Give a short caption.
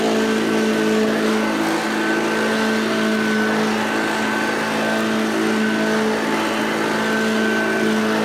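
Hoover Junior U1104 upright vacuum cleaner running steadily with an even motor hum as it is pushed over carpet.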